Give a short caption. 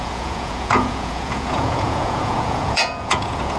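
Metal hand tools clinking against the steel track wheel and lock nut of a Woodland Mills HM122 portable sawmill.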